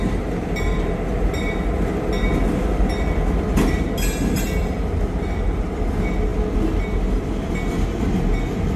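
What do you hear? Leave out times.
Freight train rolling past with a steady rumble.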